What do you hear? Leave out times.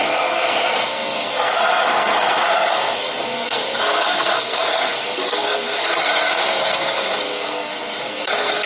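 Band saw running and cutting through thick wooden blocks, the cutting noise swelling and easing as each cut goes in and comes out.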